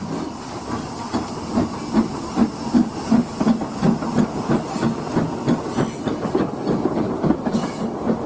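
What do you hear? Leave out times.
Heritage railway train running along the track, its wheels clicking rhythmically over the rail joints.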